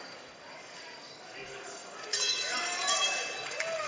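The timekeeper's end-of-fight signal sounds suddenly about two and a half seconds in, a high-pitched tone held for over a second, over arena crowd noise.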